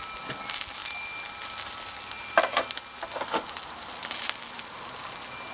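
Pork chops sizzling and crackling on a hot kettle grill's grate. A few metal knocks and clanks come about halfway through as cookware is moved on the grill.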